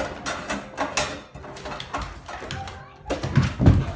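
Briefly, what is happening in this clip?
A dog jumping at a front door's metal mail slot: the flap clattering and the dog's paws scraping and knocking against the door in a rapid, irregular series of rattles and thumps.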